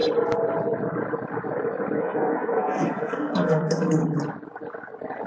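Muffled voices and room noise from the lab demonstration recording, with a few light clicks. The sound cuts off suddenly near the end.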